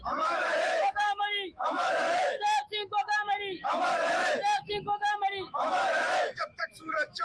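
A protest crowd chanting Hindi slogans in call and response. One man shouts each line and the crowd yells back together, about four times.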